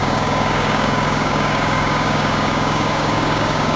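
Honda 6500S portable generator's engine running at a steady speed on its first start after being rebuilt, producing power with nothing plugged in.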